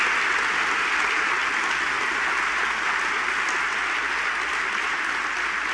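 Audience applauding: steady, dense clapping that slowly tapers off.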